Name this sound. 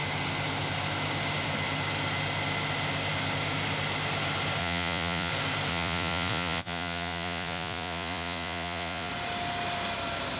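fire engine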